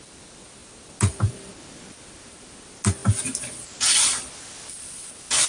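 Two sharp clicks, each followed by a softer knock, about a second and two and a half seconds in, then short rustling hisses near the end, picked up faintly over an online call.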